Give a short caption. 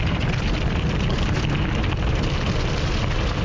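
Wind buffeting a GoPro's microphone in a steady rumble as a Kona Hei Hei mountain bike rolls fast over a gravel forest track, with tyre crunch and many small clicks and rattles throughout.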